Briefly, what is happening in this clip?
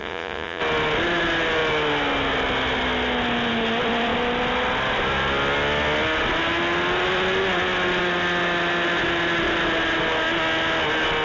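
Kawasaki ZXR400 inline-four sport bike engine running hard on a race track, close to the microphone.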